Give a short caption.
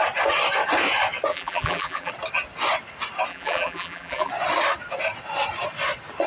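Cloth rubbing over the bare wood inside a cuckoo clock case, wiping Old English furniture oil in quick, irregular scratchy strokes.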